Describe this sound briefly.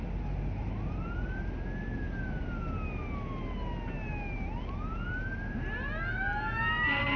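Emergency vehicle sirens approaching.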